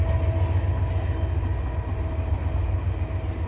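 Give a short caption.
Canadian Pacific coal train rolling past: its long string of coal cars gives a steady low rumble with wheel clatter.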